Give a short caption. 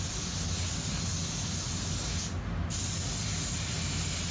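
Air spray gun hissing steadily while spraying base-coat paint.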